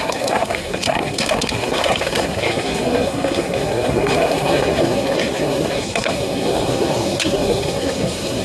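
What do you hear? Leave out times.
Mountain bike rolling over a rough, muddy, rutted track.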